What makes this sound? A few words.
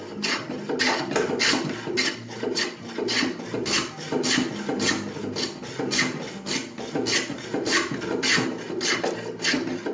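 hand plane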